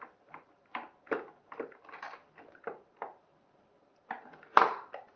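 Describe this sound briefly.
Screwdriver backing screws out of the hard plastic underside of a toy car: an irregular scatter of small clicks and scrapes.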